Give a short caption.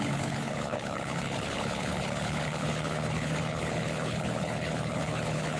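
Rolls-Royce Merlin liquid-cooled V12 aero engine running at a steady idle on a trailer-mounted test stand, its propeller turning.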